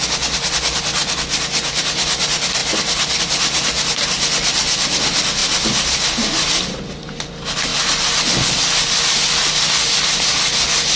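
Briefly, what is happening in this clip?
Graham cracker crumbs being sifted through a stainless-steel mesh strainer, shaken rapidly back and forth. It makes an even, quick rhythm of scratchy rasps.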